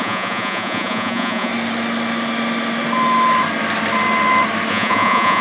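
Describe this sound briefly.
John Deere 790ELC excavator's diesel engine running steadily while it crunches through the wood and debris of a demolished house, with several crashes.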